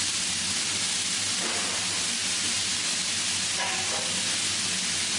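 Fried rice sizzling on a hot teppanyaki steel griddle: liquid poured from a bottle flashes to steam in a steady hiss.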